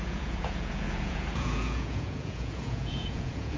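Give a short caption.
Steady rumble of road traffic with motor vehicles passing, and a few light knocks.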